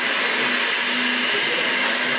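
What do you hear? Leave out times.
Gas cutting torch burning with a steady hiss as it is held to the steel of a car's front inner fender to cut it away.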